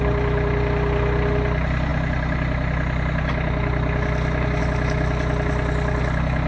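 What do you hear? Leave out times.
RK25 compact tractor's diesel engine running steadily while its BH6.7 backhoe digs, with a higher whine that comes and goes several times.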